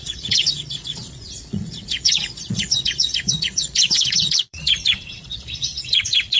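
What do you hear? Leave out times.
Bar-winged prinia (ciblek) singing.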